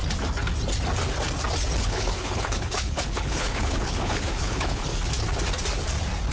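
Earthquake shaking a room: a deep, heavy rumble comes in suddenly under half a second in and holds, with furniture, shelves and a computer monitor clattering and knocking throughout.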